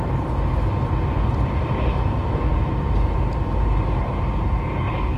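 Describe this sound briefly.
Moving passenger train heard from inside the carriage: a steady low rumble of wheels on rail, with a thin steady whine above it and a few faint clicks.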